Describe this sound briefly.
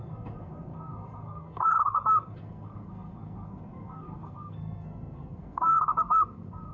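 Zebra dove (local perkutut) singing its cooing call.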